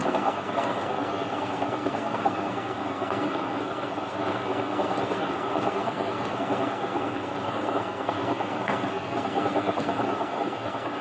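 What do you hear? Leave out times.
Large tailor's scissors cutting through cloth, with a few sharp clicks of the blades.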